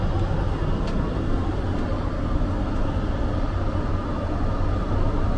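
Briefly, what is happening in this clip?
Steady low rumble of a Boeing 767-300ER in cruise: engine and airflow noise heard inside the aircraft lavatory.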